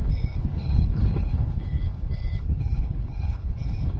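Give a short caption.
Paragliding variometer (XCtracer Mini IV) beeping a rapid series of short tones whose pitch steps up and down, signalling climb in a thermal.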